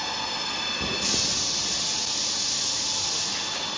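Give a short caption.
Tissue-paper converting machinery running steadily: a continuous mechanical din with several steady whining tones.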